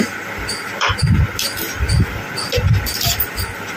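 Light, scattered clicks and taps of spice being spooned from plastic jars onto a steel bowl of vegetables with a small plastic spoon.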